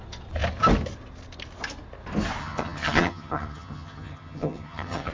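Radiator with plastic end tanks being worked loose from the condenser and lifted out of the engine bay: irregular clunks, knocks and scraping, the loudest knock about half a second in.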